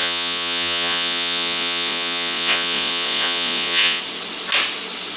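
Small knife slicing a garlic clove paper-thin on a wooden cutting board, with several sharp taps of the blade on the board from about halfway through. Under it, a steady sizzle from carrots and parsnips sautéing in olive oil over low heat.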